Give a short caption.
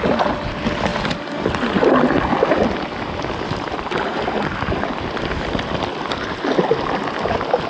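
Stand-up paddleboard paddle strokes pulling through river water, with irregular splashes and gurgles over a steady water hiss.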